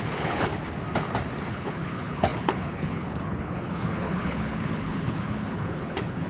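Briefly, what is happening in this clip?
Demolition excavator tearing into a building.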